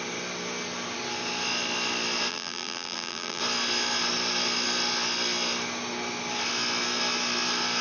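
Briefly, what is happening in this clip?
Craftsman split-phase bench grinder running with a wire wheel while a steel nail is brushed against the spinning wheel: a steady motor hum under a dense metallic hiss.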